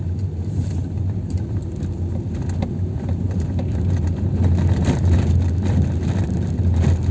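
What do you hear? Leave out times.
Car cabin sound while driving slowly: a steady low rumble of engine and tyres, with small ticks and rattles.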